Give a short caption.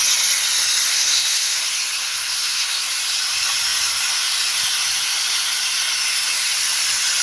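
CNC plasma cutter torch cutting 1/4-inch steel plate.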